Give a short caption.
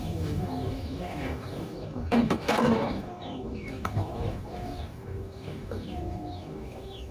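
Chickens clucking.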